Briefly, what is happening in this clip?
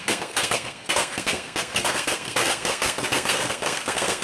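A long string of red paper firecrackers going off in a rapid, unbroken stream of sharp bangs.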